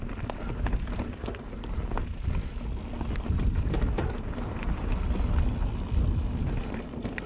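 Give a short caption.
Mountain bike descending a dirt trail at speed: wind buffeting the action camera's microphone, with tyres rolling over dirt and the bike's chain and parts clattering in many small knocks over the bumps.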